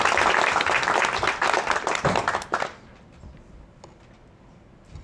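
Audience applauding, a dense patter of many hands clapping that dies away about two and a half seconds in. Quiet room tone with a few faint knocks follows.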